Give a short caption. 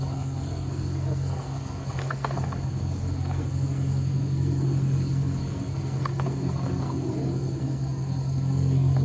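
A steady, high, pulsing chorus of insects chirping in the grass.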